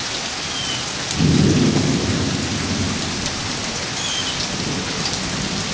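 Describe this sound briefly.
Steady rain falling.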